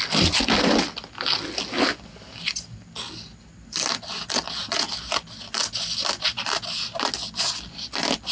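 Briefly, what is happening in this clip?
Foil-faced insulation sheets being handled and laid out on a plank floor: crinkling and rustling in short spells.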